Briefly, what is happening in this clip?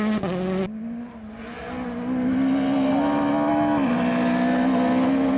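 Rally cars driven flat out on special stages: their engines rev high and drop back again and again through gear changes and lifts, with tyre squeal and skidding in the corners.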